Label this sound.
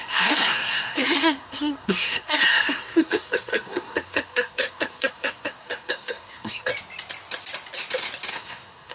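laughter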